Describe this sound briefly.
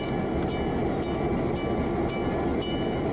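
Diesel locomotives of Chicago & North Western and Illinois Terminal running slowly past, engines running steadily.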